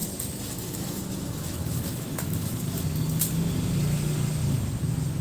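A steady low rumble that swells a little in the second half, with plastic bags crinkling and a couple of sharp clicks as they are handled and tied with rubber bands.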